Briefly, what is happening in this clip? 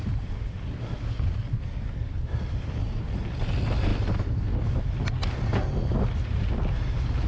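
A Giant Trance 3 mountain bike rolling along dirt singletrack, with its tyre noise under a constant low wind rumble on the microphone. Occasional sharp clicks and rattles.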